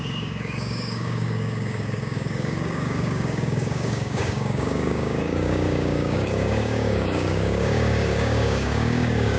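Small motor scooter engine labouring up a steep dirt climb under a heavy load. It runs steadily at first, then gets louder about five seconds in, its pitch rising and falling as the rider works the throttle.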